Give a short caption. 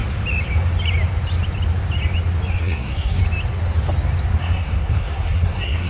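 Steady high-pitched insect drone, with short bird chirps scattered through it and a low rumble beneath.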